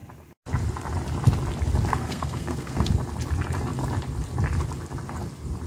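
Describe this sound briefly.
Doenjang-jjigae (soybean paste stew) boiling hard in a metal pot: a dense bubbling full of small pops.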